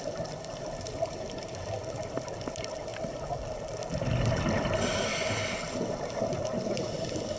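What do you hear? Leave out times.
Underwater sound of a scuba diver breathing.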